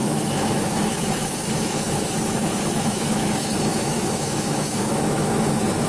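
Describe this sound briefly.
A 130 W laser cutting machine running while cutting carpet.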